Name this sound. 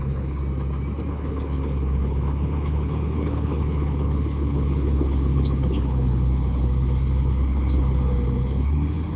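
track loader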